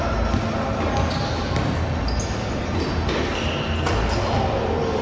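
Basketball game sound in a gymnasium: a basketball bouncing on the hardwood court now and then, with scattered sharp knocks over steady, echoing hall noise.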